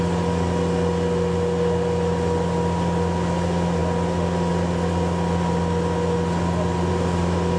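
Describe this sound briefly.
Water taxi's engine running at a steady cruise, a constant drone over the wash of its churning wake.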